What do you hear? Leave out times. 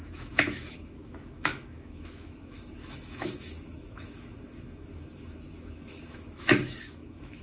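Knife slicing a tomato on a wooden cutting board.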